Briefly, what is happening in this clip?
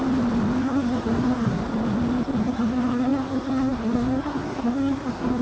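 Electric motor and propeller of an AXN foam RC plane in flight, recorded by the onboard camera: a steady buzz whose pitch wavers with the throttle, under heavy wind rush on the microphone.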